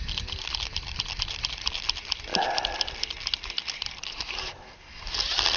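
Fly reel's click-and-pawl mechanism ratcheting in a rapid run of small clicks as line is wound in against a hooked striped bass. The clicking stops about four and a half seconds in, and a short rush of noise follows near the end.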